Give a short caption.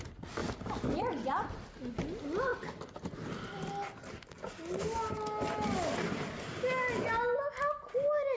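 Voices talking and exclaiming over the scraping and rustling of a cardboard box being pried open by hand, its flaps and tabs pulled loose.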